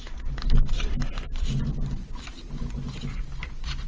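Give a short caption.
Handling noise from a plastic plug-in transformer power supply and its lead being turned over in the hands: scattered light clicks and rustles.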